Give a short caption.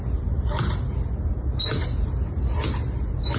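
Large tailor's shears cutting coat cloth on a wooden cutting table: a run of irregular snips and clicks from the blades.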